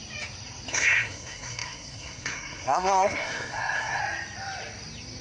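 Common hill myna calling: a short harsh squawk about a second in, then a louder wavering call near three seconds that runs into a held steady note.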